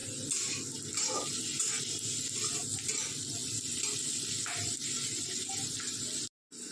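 Tomatoes, onion and green chillies frying in a kadhai on low gas: a steady sizzle, with a metal spatula stirring and scraping against the pan. The sound cuts out for a moment near the end.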